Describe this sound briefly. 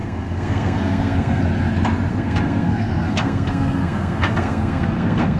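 Caterpillar 320C tracked excavator's diesel engine running steadily as the machine travels on its steel tracks, with frequent sharp clanks and clicks from the track links and rollers.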